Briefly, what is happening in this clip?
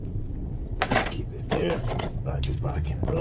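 Metal hand tools clattering and clinking as they are put away into a toolbox, an irregular run of sharp knocks, some left ringing.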